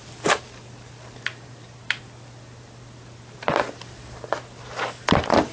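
Sparse small clicks and taps of hands handling a hair clip, ribbon bow and glue while pressing the bow in place, with two short clusters of louder knocks, the first a little before the midpoint and the second near the end.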